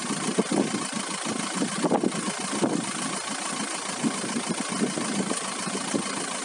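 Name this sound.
wind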